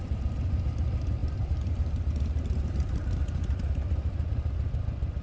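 Vintage Harley-Davidson V-twin motorcycle engines running at low speed, with a steady, low-pitched pulsing exhaust beat.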